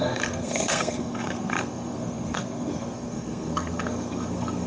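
Round plastic target with a hinged stand being handled on a pebbled concrete floor: scattered clicks and light knocks, the sharpest about half a second in, over a steady low hum.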